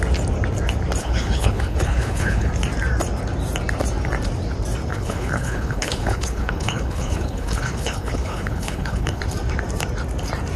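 Calico cat licking a liquid cat treat from a squeeze tube: a string of small, quick wet tongue clicks and smacks over a low steady rumble.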